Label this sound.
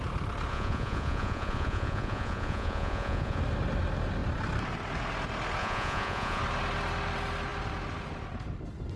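tractor engine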